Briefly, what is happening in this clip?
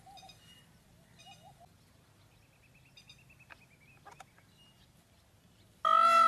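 Indian peafowl (peacock) calling.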